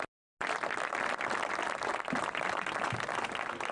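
Audience applauding, a dense steady crackle of many hands clapping; the sound drops out completely for a moment just after the start, then the applause carries on.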